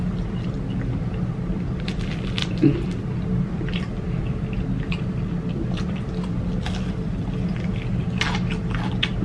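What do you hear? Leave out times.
Close-miked eating of crispy fried chicken wings: biting and chewing with scattered short, crisp crunches and wet mouth sounds, over a faint steady low hum.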